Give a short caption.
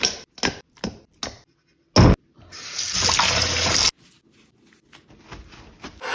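A few short kitchen clatters.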